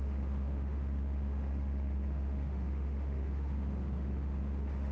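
Fishing boat's engine running steadily, a loud, constant low drone.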